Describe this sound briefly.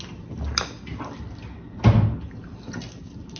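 Scattered wet clicks and cracks of crab and shrimp shells being peeled and broken by gloved hands at the table, with a few louder thumps.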